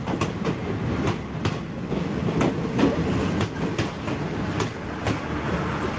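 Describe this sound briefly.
Thai passenger train coaches rolling steadily past along a platform: the wheels rumble and clatter over the rail joints in a quick run of ticks.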